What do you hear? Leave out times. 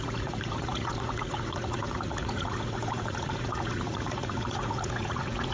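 Reef aquarium water circulation: a continuous trickle and splash of falling water, with a low steady hum beneath it.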